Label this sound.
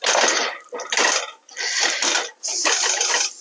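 spoon stirring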